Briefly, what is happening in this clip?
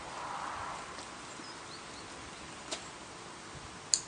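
Dog-training clicker clicking.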